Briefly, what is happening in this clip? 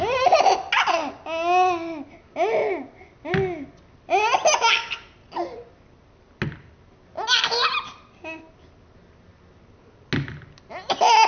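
A baby laughing in a run of separate bursts with short pauses between them, some bursts with a quickly wavering pitch.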